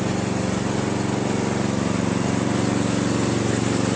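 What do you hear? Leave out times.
Riding mower's small engine running at a steady speed.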